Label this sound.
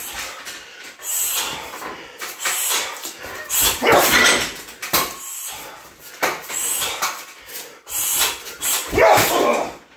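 punching bag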